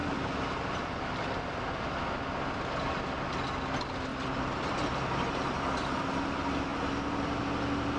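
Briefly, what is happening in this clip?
Inside the cab of a moving truck: the engine running steadily under road and tyre noise, with light rattling clicks.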